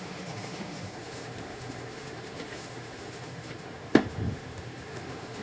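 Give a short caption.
Cast metal brake cylinder bodies being handled and set down on a wooden workbench.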